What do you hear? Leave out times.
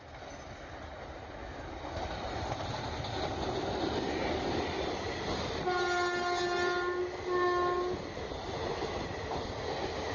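WAP4 electric locomotive and its passenger coaches approaching and rolling past.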